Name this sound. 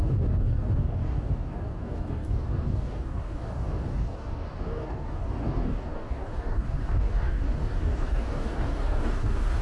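wind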